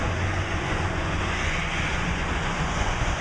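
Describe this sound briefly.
Street traffic.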